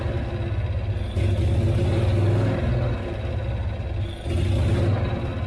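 Small gasoline engine of a 1984 Cushman three-wheeler running, newly brought back to life after 36 years parked. It is revved and eased by hand at the carburetor throttle linkage, so its sound swells and drops every second or so.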